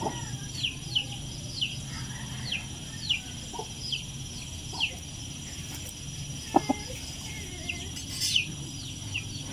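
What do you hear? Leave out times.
Roosters clucking.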